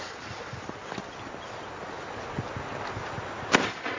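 Burning fuse of a single-shot firework shell in a ground tube, with a steady hiss, then one sharp bang near the end as the lift charge fires the shell out of the tube.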